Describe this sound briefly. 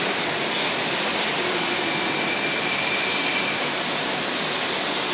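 Moscow Metro 81-765 "Moskva" train pulling in past the platform and slowing, a steady rush of wheel and running noise with a thin high whine.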